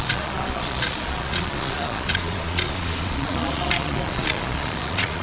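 Scissors snipping through a folded strip of fabric, a series of short, sharp snips spaced about half a second to a second apart.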